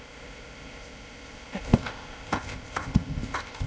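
Table tennis ball clicking off rackets and the table in a doubles rally: a quick run of sharp clicks starting about two seconds in, over a quiet hall.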